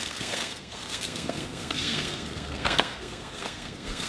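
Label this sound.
plastic wrapping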